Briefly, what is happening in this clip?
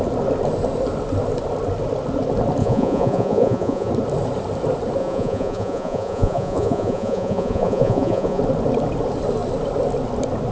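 Scuba diver breathing through a regulator underwater.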